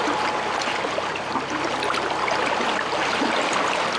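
Sea water splashing and rushing against the hull as a paravane stabilizer fish is drawn up to the surface on its chain, with scattered light ticks through the splashing.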